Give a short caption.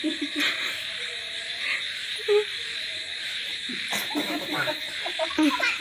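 People laughing, a child among them, in short bursts.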